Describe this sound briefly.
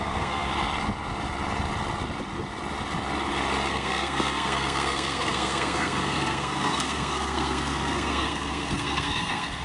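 MTZ-82 Belarus tractor's four-cylinder diesel engine running steadily under working load while towing a fertilizer spreader, with a broad hiss over the engine note.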